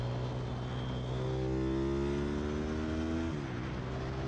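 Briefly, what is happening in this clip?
Pit bike engine at full run on a track, revving up hard and dropping back again and again as the rider shifts and brakes for corners. The engine note climbs in sweeps and falls off sharply several times.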